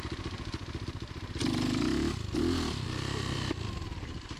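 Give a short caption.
BSE TTR 250 dirt bike's engine running hard under throttle as it is ridden, the revs rising and falling.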